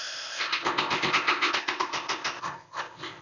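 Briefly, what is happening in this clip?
Hand tools working wood.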